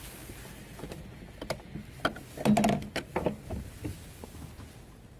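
A flurry of clicks and knocks, loudest about two and a half seconds in, as the round flush latch on a fibreglass anchor-locker hatch is flipped open and the hatch is handled. A single sharp click comes right at the start.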